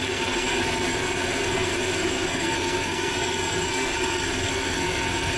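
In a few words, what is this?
helicopter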